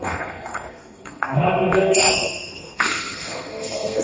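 Table tennis ball being hit back and forth in a rally: sharp clicks of the ball on the bats and table, roughly every half second to a second. The loudest click, about two seconds in, has a brief ringing tone after it.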